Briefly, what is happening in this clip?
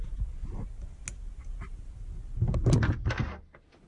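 Hard plastic parts of a caravan basin's shower and tap fitting being handled and worked apart by hand.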